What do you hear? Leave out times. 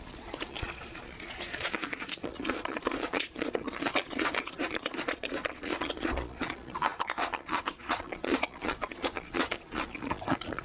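Close-miked eating of a soft purple cream-filled roll with chocolate sandwich cookies inside.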